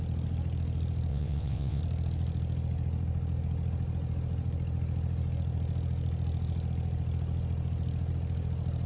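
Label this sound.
boat engine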